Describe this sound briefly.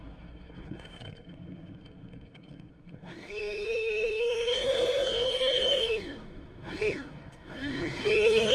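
Radio-controlled F-86 model jet's engine whining as the throttle is worked, its pitch stepping up and down.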